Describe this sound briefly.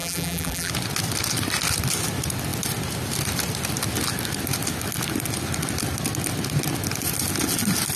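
Lentils (dal) being poured and handled in a clay pot.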